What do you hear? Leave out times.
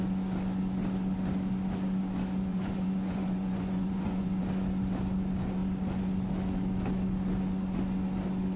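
Small boat's motor running steadily at a constant pitch, with the boat under way at an even speed.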